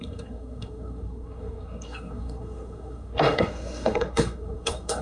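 Liquid dripping faintly from a measuring spoon into the sauce as Worcestershire sauce is added. About three seconds in comes a sharp clink, followed by several lighter clinks of kitchen utensils.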